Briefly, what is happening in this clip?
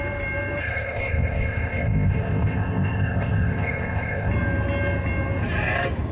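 A railroad grade-crossing warning bell dings rapidly and steadily over the low rumble of an approaching freight train.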